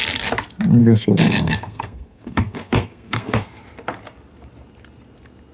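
Plastic tubes of a threaded tetrahedron model rustling and clicking as they are handled, with a few sharp clicks between about two and three seconds in. A brief low voice sounds about half a second in.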